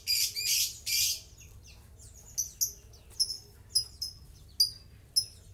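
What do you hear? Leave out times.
Lovebird calling.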